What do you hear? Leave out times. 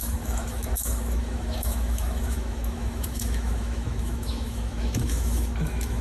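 Small scissors snipping a plastic drinking straw.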